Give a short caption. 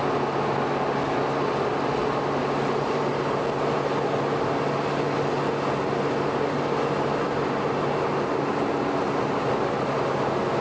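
Suzuki Every kei van with Auto Gear Shift, heard from inside the bare metal cargo area while cruising at expressway speed. Its engine and drivetrain make a steady, heavy, low hum under constant tyre and wind noise, a sound likened to the low-toned motor of an old electric train.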